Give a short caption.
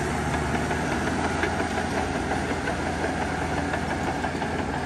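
Heavy diesel earthmoving machinery running steadily.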